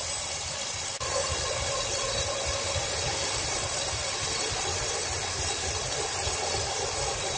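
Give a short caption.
Horizontal band sawmill cutting lengthwise through a large log: a steady hissing whine of the blade in the wood over a motor hum.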